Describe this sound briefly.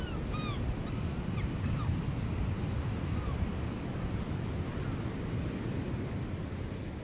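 Ocean surf breaking and washing up a beach in a steady rush.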